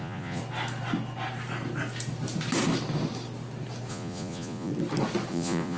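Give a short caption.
Bulldog panting while prying up the hinged plastic lid of a pet-food bin with its mouth.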